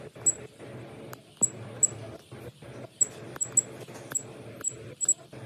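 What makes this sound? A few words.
touchscreen taps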